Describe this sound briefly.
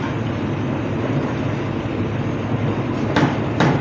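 Espresso-bar prep noises over a steady background rumble.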